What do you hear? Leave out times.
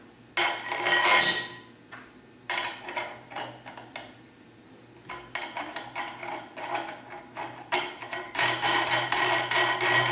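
A steel nut being run down the long threaded rod of a homemade clutch spring compressor to compress the clutch's springs. A few short metallic clatters come first.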